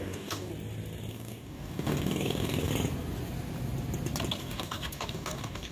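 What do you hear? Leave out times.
Metal spoon clinking and scraping against a stainless steel mixing bowl while spicy yum dressing is stirred.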